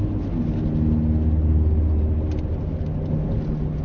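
Car engine running, heard from inside the cabin; its low note shifts and swells, loudest about two seconds in, then settles into a steady hum.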